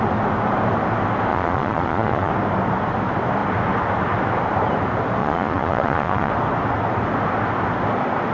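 Boeing 777's jet engines on final approach, heard from a distance as a steady rumble and hiss.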